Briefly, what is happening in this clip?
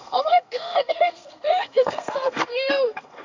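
Ducks quacking.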